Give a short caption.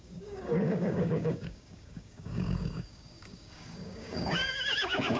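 A horse whinnying.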